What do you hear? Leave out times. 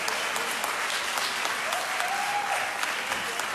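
Audience applauding steadily.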